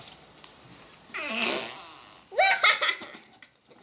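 A squelching, fart-like noise about one and a half seconds in, from slime pressed into a small plastic cup, followed by children bursting into loud laughter.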